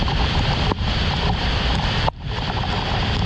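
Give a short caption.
Tropical-storm wind and heavy rain, with the wind buffeting the microphone as a dense, steady noise.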